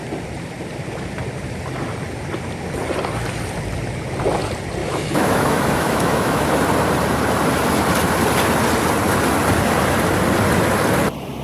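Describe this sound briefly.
Water rushing and splashing, in several segments that switch abruptly between louder and softer stretches. A few sharp knocks come in the quieter middle stretch.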